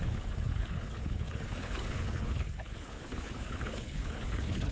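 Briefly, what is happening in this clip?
Wind buffeting the microphone in a heavy low rumble, over the rattle and rolling of a mountain bike ridden fast down a rough dirt trail.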